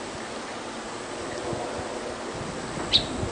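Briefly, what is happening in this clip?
Outdoor ambience of wind through tall grass, a soft steady hiss, with faint high insect-like tones.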